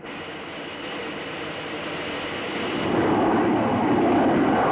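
Aircraft in high-subsonic flight: a steady rushing roar of airflow and engine with faint whining tones, growing louder about three seconds in.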